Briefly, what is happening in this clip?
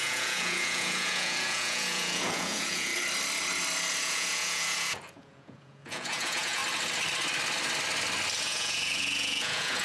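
Power saw cutting through the van's sheet-metal roof to open the hole for a roof fan, running in long steady cuts.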